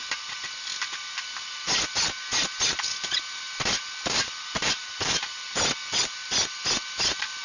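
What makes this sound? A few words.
cordless drill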